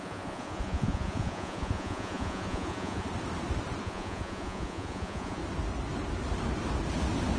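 Ocean surf surging and churning against rocks and through narrow rock channels, as a steady wash of white water. It swells louder near the end as a bigger wave breaks.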